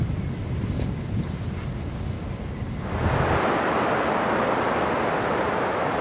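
Birds chirping over low wind rumble on the microphone. About a third of the way in it switches to a steady rushing hiss of wind in conifer trees, with two short falling bird calls.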